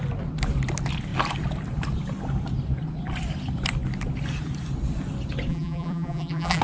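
Steady low rumble of wind on the microphone with water sloshing and lapping at the shoreline, dotted with irregular faint clicks and ticks.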